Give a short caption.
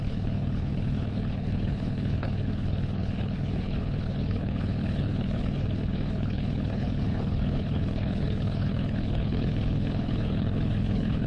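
A 2007 Harley-Davidson Dyna Street Bob's V-twin engine runs steadily at cruising speed, with wind rush on the helmet microphone.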